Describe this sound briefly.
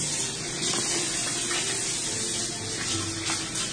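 Kitchen faucet running steadily into a farmhouse sink as hands work under the stream, with a few faint knocks.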